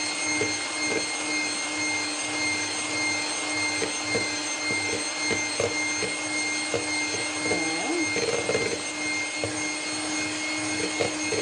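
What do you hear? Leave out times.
Electric hand mixer running steadily at a constant pitch, its beaters whipping cream stiff in a metal bowl.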